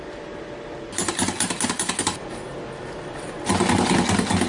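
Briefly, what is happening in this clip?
Wire whisk beating egg yolks in a stainless steel bowl: several bursts of fast, even clinking strokes against the metal.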